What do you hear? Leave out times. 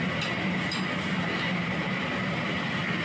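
Commercial wok range's gas burner running with a steady, loud rush under a steaming wok, with a few short clinks of a metal ladle against the wok.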